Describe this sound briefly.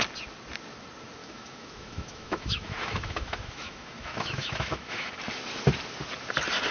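Footsteps in deep snow and camera handling: scattered, irregular soft thumps and crunches with short clicks.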